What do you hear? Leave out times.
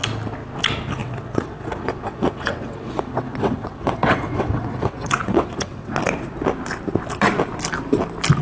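Close-up eating sounds: chewing and biting of chicken fried rice and momos, with many short clicks and taps of a fork on the ceramic plate.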